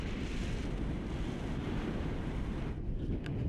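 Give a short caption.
Loud, gusting wind buffeting the microphone, with the noise heaviest in the low end.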